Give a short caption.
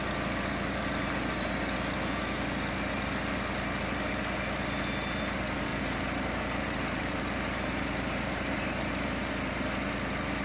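The engine of a Norwood HD36 portable bandsaw mill running steadily under load as its band blade saws lengthwise through a large log.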